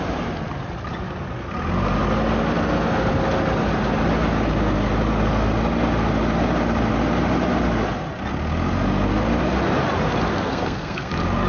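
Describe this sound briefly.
JCB backhoe loader's diesel engine working under load, its revs rising and falling again and again as it drives through mud and carries soil in the front bucket, with brief drops in between.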